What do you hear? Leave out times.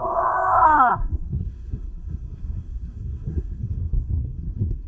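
A hunter's imitation cow moose call.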